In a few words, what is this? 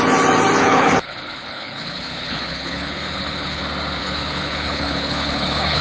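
truck engine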